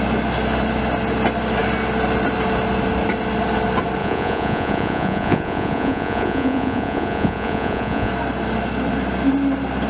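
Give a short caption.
John Deere 120 excavator's four-cylinder turbo diesel engine running steadily.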